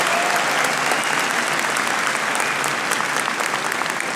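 Audience applauding, many hands clapping steadily and easing off slightly near the end.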